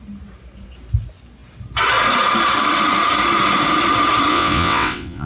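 Bathroom sink tap turned on, water running steadily into the basin for about three seconds and then shut off, after a short knock.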